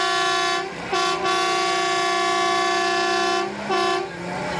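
A vehicle horn sounding in long blasts at one steady pitch, with brief breaks about a second in and near four seconds, and a longer pause around four and a half seconds before it sounds again.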